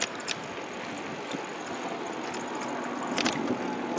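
Bicycle rolling along wooden boardwalk planks: a steady rolling noise with a few sharp clicks and rattles, a pair near the start and more about three seconds in.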